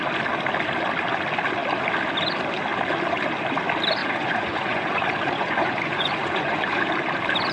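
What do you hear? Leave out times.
Water trickling and babbling steadily.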